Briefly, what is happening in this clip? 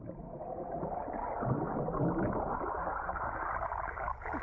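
Muffled underwater sound in a swimming pool, heard from a camera under the water: a rush of bubbles and churning water as a child swims past.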